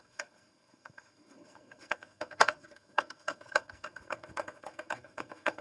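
Small clicks and metallic taps of hands and a screwdriver working the sheet-metal cover of a 3D printer's switching power supply, trying to pry it open. The clicking is sparse at first and becomes a quick, uneven run from about one and a half seconds in.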